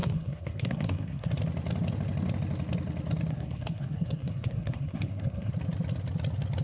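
An engine idling steadily with an even low rumble, cutting off abruptly just before the end.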